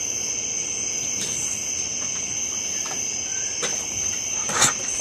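Steady chorus of crickets and other night insects, a constant high-pitched trill, with a short sharp click-like sound, the loudest moment, about five seconds in.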